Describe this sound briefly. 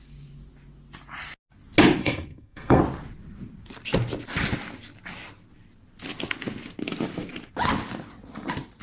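A fabric backpack being handled and packed.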